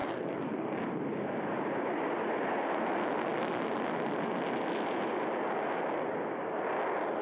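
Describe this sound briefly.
Su-30MK fighter jet's twin AL-31F turbofan engines running loud and steady through a low display pass, the sound sweeping up and down in pitch as the jet manoeuvres.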